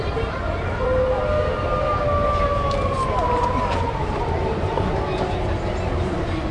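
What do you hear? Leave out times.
A long whistle blast, two or three tones sounding together, sliding slowly down in pitch as it fades.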